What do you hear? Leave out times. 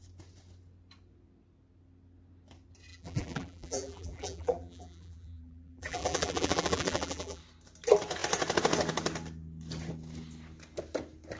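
A Eurasian magpie bathing in a stainless-steel dog bowl of water.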